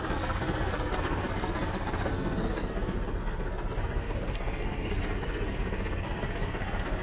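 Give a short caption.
Engine of a heavy work machine running steadily, a dense even drone with a strong low rumble, heard from close by its cab.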